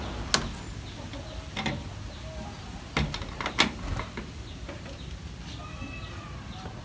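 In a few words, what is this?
bird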